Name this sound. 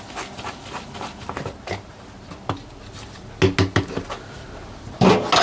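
blender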